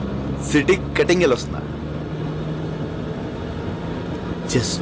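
Steady drone of a car's engine and road noise heard from inside the moving car's cabin, with two short bursts of a man's speech about half a second in and near the end.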